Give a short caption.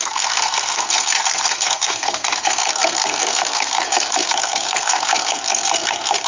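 Whisk beating a thin yogurt mixture in a stainless steel bowl.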